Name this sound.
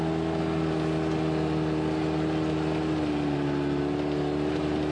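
engine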